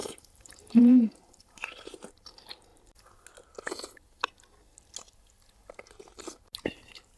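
Close-miked slurping and chewing of instant ramen noodles, with scattered sharp clicks of a metal spoon and fork against a glass dish. A short, loud voiced sound comes about half a second in.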